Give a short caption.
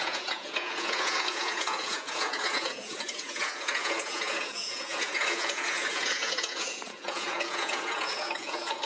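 Automatic e-liquid bottle filling line running: a dense, continuous clatter of bottles knocking together and against the feeder and starwheel, over a steady machine hum.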